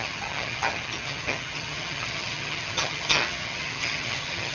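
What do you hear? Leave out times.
Steady low hum and hiss of a small restaurant's dining room, broken by about five sharp clinks of tableware.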